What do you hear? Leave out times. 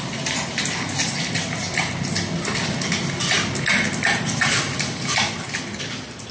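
A dog eating raw chicken from a stainless steel bowl: chewing and licking.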